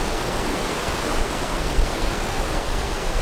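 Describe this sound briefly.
Rushing whitewater of a mountain creek cascading over granite boulders, a steady dense roar.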